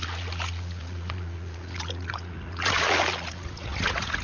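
Water splashing as a smallmouth bass is let go from the hands into shallow river water: several small splashes, then one louder splash about three seconds in, over a steady low hum.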